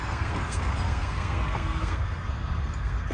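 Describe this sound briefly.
Wind buffeting the microphone as a steady low rumble over an even outdoor hiss.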